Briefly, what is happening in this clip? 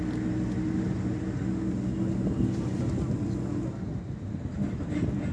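A bus driving along a road, heard from inside by an open window.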